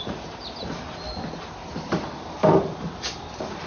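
A single dull thump about two and a half seconds in, over faint outdoor quiet with a few bird chirps.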